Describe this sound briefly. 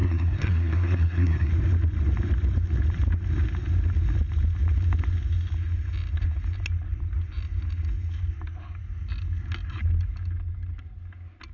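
Wind rush and road rumble picked up by a seat-post-mounted GoPro Hero 2 on a moving road bicycle, a heavy steady low rumble.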